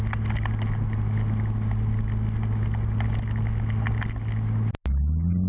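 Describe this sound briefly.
Nissan 370Z's 3.7-litre V6 through a Fast Intentions catback exhaust with test pipes (catalytic converters removed), heard from inside the cabin.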